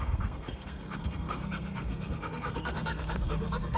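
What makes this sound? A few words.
dog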